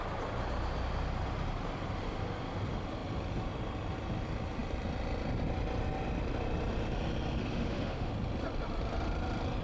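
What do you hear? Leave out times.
Honda CG 160 Fan motorcycle being ridden at low speed.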